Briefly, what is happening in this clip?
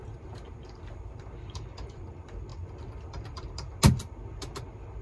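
Scattered light clicks of a computer mouse and keyboard at a desk.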